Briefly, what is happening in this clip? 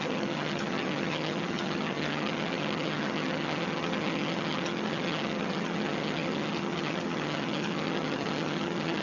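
Ford 8N tractor and the John Deere 24T baler's own mounted engine running steadily together while the baler picks up and bales hay.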